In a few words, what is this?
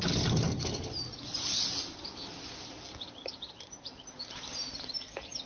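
video intercom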